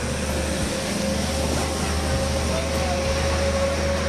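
Street-washing water tanker truck passing close by: its engine runs with a steady low hum under a broad hiss of water jets spraying the wet paving. A thin steady whine rises slowly in pitch.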